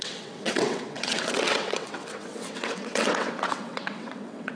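Scattered light clicks and rustles of a person walking up and handling a sheet of paper and a whiteboard marker.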